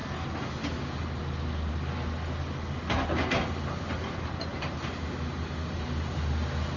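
Volvo hydraulic excavators' diesel engines running steadily at work. Midway through, two sharp knocks about half a second apart, with a few fainter ticks after them.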